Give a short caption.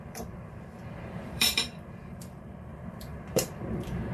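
A series of sharp clinks and knocks of kitchenware: a metal spoon set down against a ceramic plate and a sauce bottle and pepper shaker handled on the counter.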